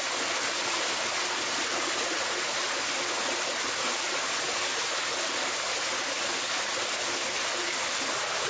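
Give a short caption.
Small forest waterfall and stream rushing steadily, a constant hiss of falling water.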